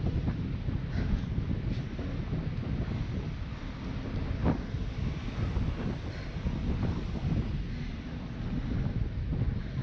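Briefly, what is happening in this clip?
Wind buffeting the microphone of a camera carried on a moving bicycle, a gusty rumble that rises and falls, with a faint click now and then.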